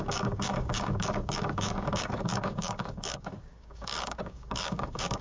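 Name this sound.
ratchet wrench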